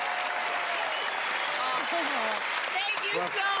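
Studio audience applauding, with voices calling out over the steady clapping.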